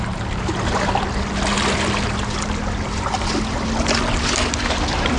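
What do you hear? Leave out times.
Small waves lapping and splashing against jetty boulders, with wind rumbling on the microphone and scattered crackles of water among the rocks.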